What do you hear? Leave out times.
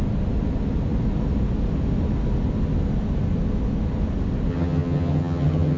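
Airliner cabin noise.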